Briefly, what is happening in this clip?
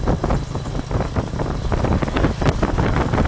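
Tuk-tuk under way on a rough dirt road: a steady low engine drone under constant irregular rattling and knocking as the carriage bumps along.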